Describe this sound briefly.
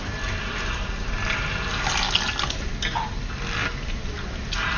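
Water from a salon shampoo basin's handheld spray hose running over wet hair and dripping into the basin.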